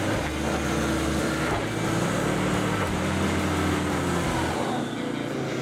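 Land Rover Discovery II Td5's five-cylinder turbodiesel engine working as the 4x4 drives through a muddy woodland track, its engine speed rising and falling.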